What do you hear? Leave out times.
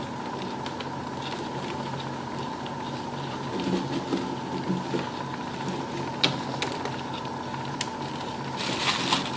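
Gloved hands working a potting-soil root ball: soft crumbling, rustling and scattered light taps.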